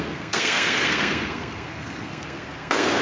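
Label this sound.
handgun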